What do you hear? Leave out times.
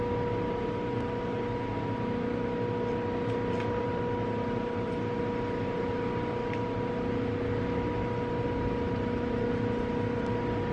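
A steady hum with two constant tones and a few light taps.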